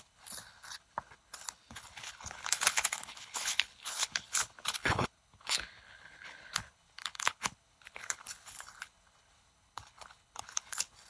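Close handling of planner stickers and washi tape: irregular short peeling, tearing and crinkling crackles, with a quieter spell near the end.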